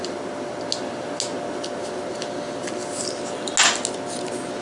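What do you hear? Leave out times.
Small hard parts being handled on a tabletop, clicking and clattering: a few light ticks.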